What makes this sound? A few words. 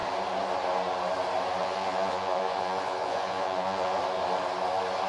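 motorcycle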